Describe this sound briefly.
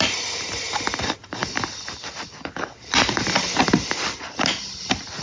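Hands handling a clear plastic DVD case with the disc inside: rustling, with a run of sharp plastic clicks and knocks.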